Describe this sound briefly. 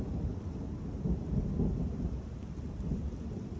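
Thunder rumbling.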